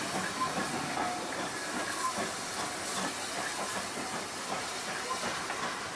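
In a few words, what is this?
steam locomotive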